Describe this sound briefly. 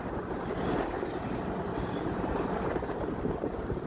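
Steady engine drone of tugboats towing a barge, mixed with wind rumbling on the microphone.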